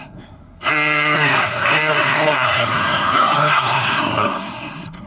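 Small motor of a homemade table saw spinning a thin cutting disc with a steady whine. It stops shortly after the start and starts again about half a second in. Its pitch then drops in steps as wood is fed into the blade, and it slides down and fades near the end.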